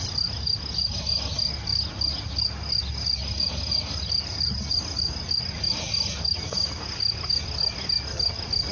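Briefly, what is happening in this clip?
Steady insect chirping.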